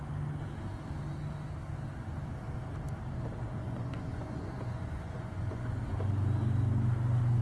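Low, steady engine rumble of a motor vehicle, growing louder about six seconds in and easing off just before the end.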